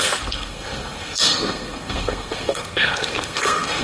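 Close, faint mouth sounds of a person eating a raw lemon wedge: biting, sucking and wet chewing, with a few sharp clicks and smacks, the sharpest about one and a half seconds in.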